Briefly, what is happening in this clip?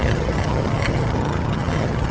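Giant FastRoad Advanced 1 road bike rolling along a paved path, heard from a handlebar-mounted camera: steady tyre and wind noise with a low hum underneath. There are scattered clicks and rattles from the bike.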